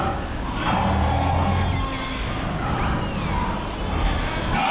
Sao Goncalo, levada towards Camacha - animal barn
passing by a building full of horribly howling farm animals. the building had no windows and was locked so i wasn't able to look inside.